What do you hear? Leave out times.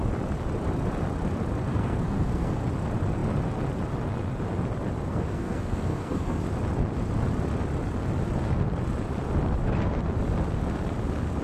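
Steady rush of wind and road noise from a moving vehicle.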